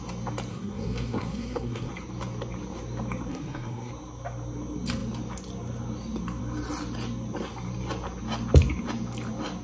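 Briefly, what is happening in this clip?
Close-up chewing and biting of sun-dried beef and rice, with small wet mouth clicks and smacks over a low steady hum.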